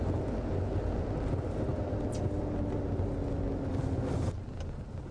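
Heavy truck's diesel engine pulling up an incline, its note sinking slowly as the revs fall. It drops in level about four and a half seconds in, as for a gear change on the climb, and a sharp click follows about a second later.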